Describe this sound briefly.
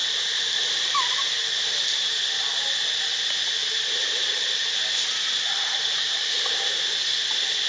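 Steady, high-pitched insect chorus, with a few short sharp clicks.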